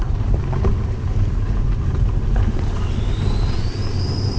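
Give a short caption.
Audi A4 wagon driving, heard from inside the cabin: a steady low rumble of engine and road noise.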